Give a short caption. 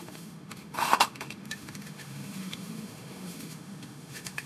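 Hands handling and scrubbing a plastic motorbike headlamp housing and reflector in soapy water: scattered short scrapes, clicks and light knocks of plastic.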